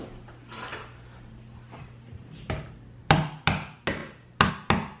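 Lid of a sugar canister knocked over and over with the end of a spoon to punch in its push-to-open spout: from about halfway in, about seven sharp knocks, roughly three a second.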